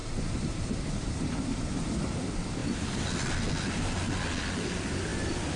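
Vintage four-wheeled railway carriages running along the track: a steady rumble and rattle of wheels on rails, heard from aboard, growing hissier from about halfway through.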